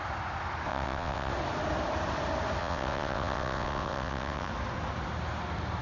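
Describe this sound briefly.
Highway traffic.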